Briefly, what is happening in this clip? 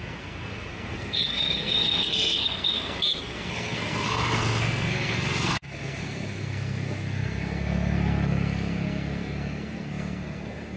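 Roadside traffic.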